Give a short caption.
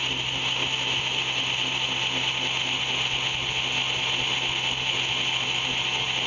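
Large stationary sawmill saw running steadily, with a constant hum and high whine that holds level throughout.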